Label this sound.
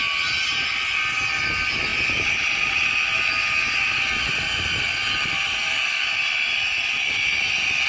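angle grinder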